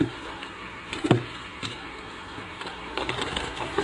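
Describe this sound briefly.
Cardboard parcel being handled and turned over on a table: a few dull knocks and bumps.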